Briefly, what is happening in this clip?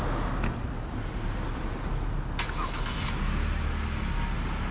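Vehicle engines running with a steady low rumble, as a pickup is driven down a car-carrier ramp.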